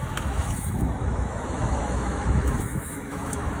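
Steady low rumble of background noise, with a few faint clicks.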